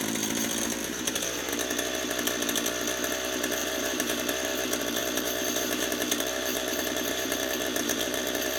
Sound effects > Other mechanisms, engines, machines
saw5testrun
A different Partner 351 saw (hence the filename) that i had rebuilt the carburetor on and spent two days troubleshooting why it wouldn't idle. In this audio clip you can hear me hammering the throttle and the engine violently protesting and stalling at one point. One of the first revs goes up to ~12k RPM so you're welcome. (God forbid any higher it may be running very lean) The advantage of this clip over any of my saw4* clips is that this one does not yet have the bar and chain attached, therefore only pure engine noises! (except the clutch which just keeps spinning at one point) Recorded with my phone.